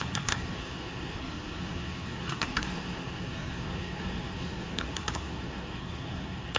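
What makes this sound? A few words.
mechanical keyboard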